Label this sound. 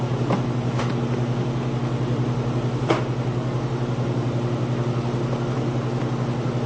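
machine hum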